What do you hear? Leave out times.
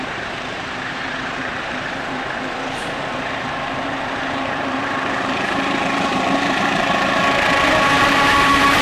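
A CC 203 (GE U20C) diesel-electric locomotive approaching with a passenger train and drawing close.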